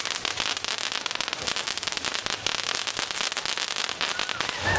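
Firecrackers going off in a rapid, irregular string of sharp cracks.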